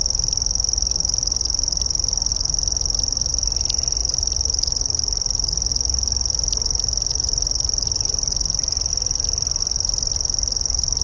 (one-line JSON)
{"title": "Großer Zingerteich, Blankenfelde, Berlin, Deutschland - Zwischen Kleiner und Großer Zingerteich, 23 Uhr", "date": "2022-05-15 23:00:00", "description": "Zwischen Kleiner und Großer Zingerteich", "latitude": "52.61", "longitude": "13.39", "altitude": "44", "timezone": "Europe/Berlin"}